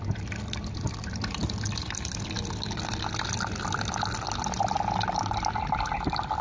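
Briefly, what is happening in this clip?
Water poured in a thin stream into an unglazed clay pot, splashing and bubbling as the pot fills.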